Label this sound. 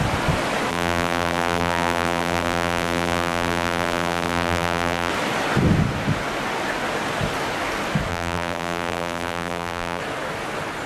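water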